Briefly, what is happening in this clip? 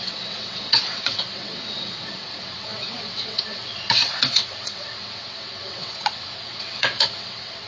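Metal ladle clinking and tapping against a glass jar and the rim of a stainless steel pot while thick strawberry jam is ladled into the jar.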